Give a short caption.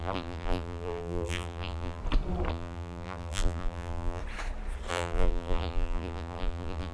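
Close-miked biting and chewing of a chocolate crumb-topped cream puff, with many small crackles and clicks through the chewing.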